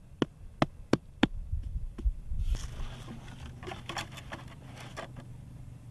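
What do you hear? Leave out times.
A large knife blade scraping and digging into dry, hard soil inside a narrow hole, loosening dirt in repeated strokes.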